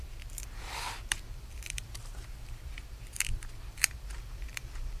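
Double-sided adhesive tape crackling and snapping as a metal pry tool separates an HP 14 laptop's plastic screen bezel from it: scattered sharp clicks, with a brief scraping rush about half a second in.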